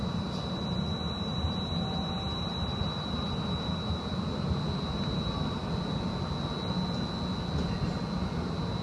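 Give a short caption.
Seattle streetcar running, heard from on board.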